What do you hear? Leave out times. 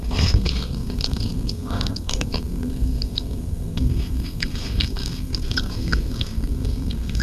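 A small poodle eating food from a spoon.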